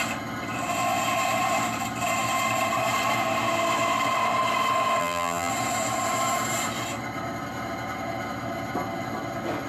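Electric power tool running steadily under load while the slot in a walnut hammer handle is cut wider; its high hiss drops away about two-thirds of the way through.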